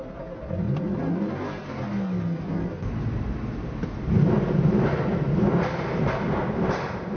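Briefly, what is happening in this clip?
Mercedes C63 AMG's 6.2-litre V8 heard from inside the cabin while being driven, revving up and easing off a few times.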